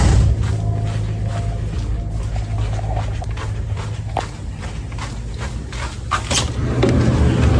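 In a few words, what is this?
door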